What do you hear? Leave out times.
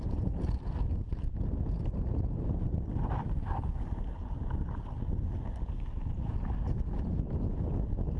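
Mountain bike descending a rocky dirt trail at speed: wind rushing over the camera microphone, with the bike rattling and knocking over stones and ruts.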